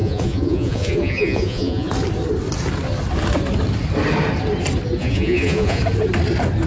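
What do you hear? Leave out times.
Domestic pigeons cooing steadily, with bursts of wing-flapping and scattered bird chirps.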